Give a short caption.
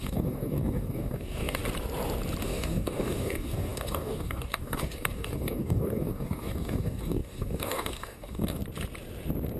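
Mountain bike ridden fast downhill on a dirt trail: wind rushing over the microphone, tyres on loose dirt and gravel, and the bike's chain and frame rattling with quick clicks and knocks over the bumps. The rush eases briefly.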